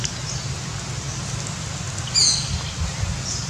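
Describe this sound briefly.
Outdoor ambience dominated by a steady low rumble, with faint scattered high chirps.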